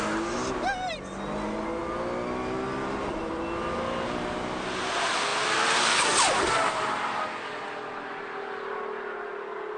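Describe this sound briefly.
Twin-turbo V6 of a heavily modified Nissan R35 GT-R revving and accelerating hard, its pitch climbing again and again as it pulls up through the gears.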